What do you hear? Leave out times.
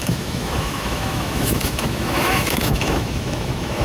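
Scale RC crawler truck (Traxxas TRX-4) driving over the forest floor: irregular rustling and crunching with scattered sharp clicks.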